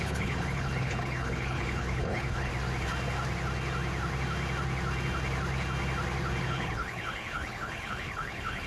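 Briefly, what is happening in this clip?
Diesel engine of heavy earthmoving machinery running under changing load.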